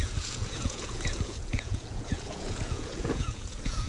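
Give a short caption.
Wind buffeting the camera microphone in a low, gusty rumble, with the sea washing against the rocks below.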